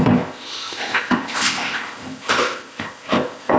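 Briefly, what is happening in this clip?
Solid cherry-wood desk base parts knocking and clunking as the legs and crosspiece are handled and fitted together: an irregular series of sharp wooden knocks.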